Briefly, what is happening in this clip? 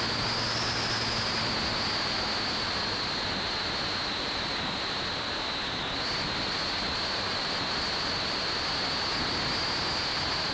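Onboard sound of an EasyStar II RC foam plane in flight: the high whine of its electric motor, drifting up and down in pitch with throttle, over a steady rush of wind noise on the microphone.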